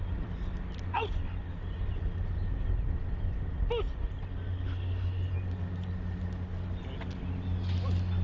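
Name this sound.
dog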